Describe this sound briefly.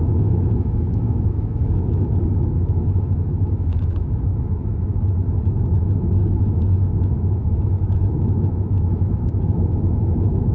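Car on the move, heard from inside the cabin: a steady low rumble of engine and tyre road noise.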